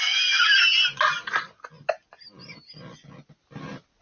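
A woman's laughter trailing off: a high, wheezing squeal for about a second, a few short gasping bursts, then almost nothing until a faint breath near the end.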